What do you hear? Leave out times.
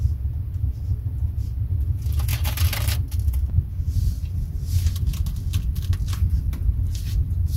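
Adhesive tape being pulled off its roll in many short rips and pressed along a wooden door post.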